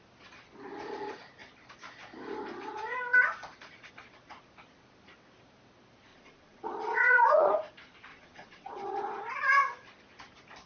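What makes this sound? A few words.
cat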